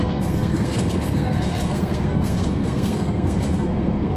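Cummins ISL9 diesel engine of a 2011 NABI 40-foot transit bus running under way, heard from inside the bus: a steady low drone with a run of sharp rattles and clicks over it.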